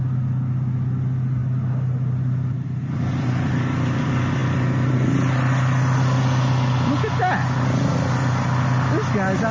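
Engine of a towable industrial air compressor running with a steady low hum. About a third of the way in a loud hiss joins it and holds.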